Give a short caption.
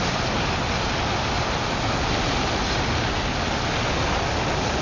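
Car driving on a country road, heard from a bonnet-mounted camera: wind buffeting the microphone over a steady rumble of engine and tyres.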